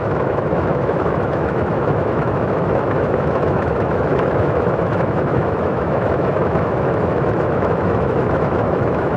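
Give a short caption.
Steady rain, an even, unbroken hiss.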